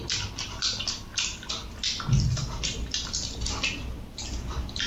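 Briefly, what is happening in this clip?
Close-up eating sounds: quick wet clicks and lip smacks of chewing rice eaten by hand.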